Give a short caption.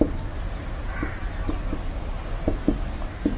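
Marker pen writing on a whiteboard: a string of short, irregular ticks and strokes as the words are written, faint, over a low steady hum.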